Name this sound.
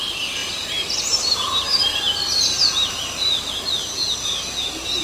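birds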